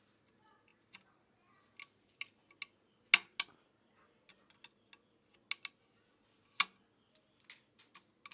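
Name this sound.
metal tool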